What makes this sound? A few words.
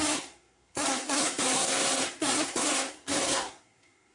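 impact wrench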